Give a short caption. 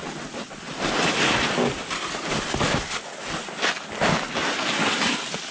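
Snow crunching and scraping as a climber descends a narrow snow couloir on a belay rope, with several sharp clicks and knocks scattered through it, over wind on the microphone.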